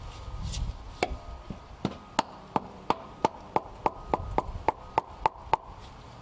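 Hammer tapping through a cloth on a Mercedes M272 engine's thermostat housing to break it loose from its seal: about fifteen sharp taps, roughly three a second, stopping about a second before the end.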